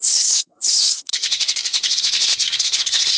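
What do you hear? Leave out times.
Sparrows chirping loudly in a rapid, nearly unbroken stream of short, high chirps.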